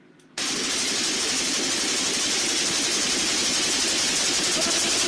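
Loud, dense rapid crackling and popping that starts abruptly about half a second in and runs on steadily.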